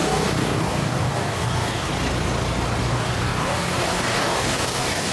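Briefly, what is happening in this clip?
Road traffic: vehicles passing by.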